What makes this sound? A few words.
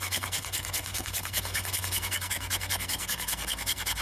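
knife scraping wood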